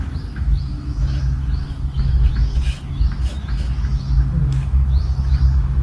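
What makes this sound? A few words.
bird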